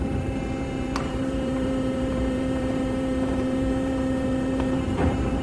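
Monarch Model 80 engine lathe running with a steady hum as its big four-jaw chuck spins, with one sharp click about a second in. The hum stops about five seconds in, followed by a few clicks and knocks as the headstock controls are worked.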